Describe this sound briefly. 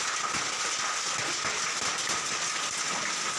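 Heavy rain and hail pelting down, a steady rush broken by frequent sharp taps of hailstones striking.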